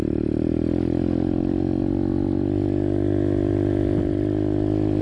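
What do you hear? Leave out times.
Pit bike's small single-cylinder engine running under load while ridden, its pitch rising and falling over and over as the throttle is opened and closed.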